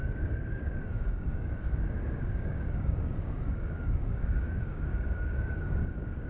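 Motorcycle riding at steady speed: heavy wind rumble on the microphone over the engine, with a thin high whine that wavers slightly in pitch.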